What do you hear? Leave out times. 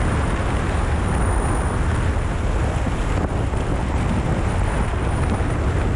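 Yamaha FJR sport-tourer's inline-four engine running at road speed under heavy wind rush on the microphone.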